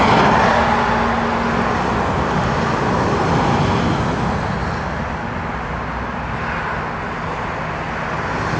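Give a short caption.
Steady rumble of a jet airliner's engines at low taxi power, mixed with gusting storm wind, swelling and fading several times.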